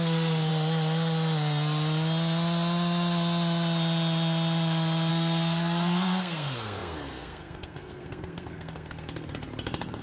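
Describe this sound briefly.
Farmertec Holzfforma G372XP chainsaw, a 71cc two-stroke clone of the Husqvarna 372XP, with a new chain, cutting maple logs.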